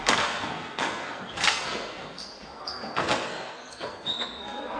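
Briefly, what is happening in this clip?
Indoor hockey sticks and ball cracking sharply, about half a dozen hits, each ringing briefly in the echo of a large sports hall.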